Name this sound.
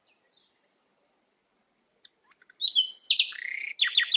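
bird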